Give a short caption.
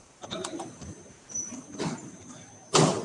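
Several sudden loud noises.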